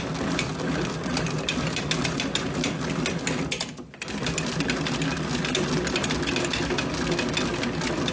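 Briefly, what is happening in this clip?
Composite bat being rolled back and forth between the rollers of a hand-worked bat-rolling machine to break it in: a steady mechanical whir with many small clicks and crackles.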